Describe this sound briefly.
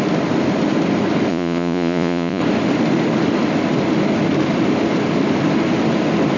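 Steady rushing noise inside an Airbus A319 airliner cabin, from the engines and airflow.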